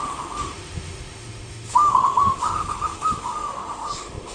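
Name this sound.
zebra dove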